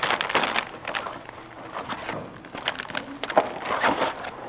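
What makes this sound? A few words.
snoring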